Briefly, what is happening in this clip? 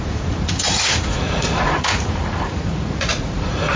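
Scattered small clicks and taps of plastic and metal parts handled by hand as a hard drive's circuit board and enclosure parts are worked on at a bench.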